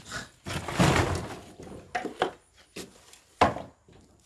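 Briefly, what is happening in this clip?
Irregular clattering knocks and scrapes.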